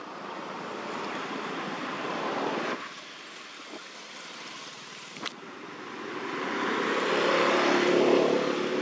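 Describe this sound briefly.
Road traffic: vehicles passing one after another, each swelling and fading away.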